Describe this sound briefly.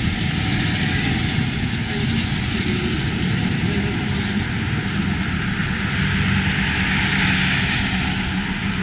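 Street traffic: cars passing on a city street, their engine and tyre noise swelling and fading a few times over a steady low rumble.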